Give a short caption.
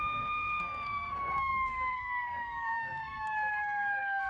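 Arriving fire engine's sirens.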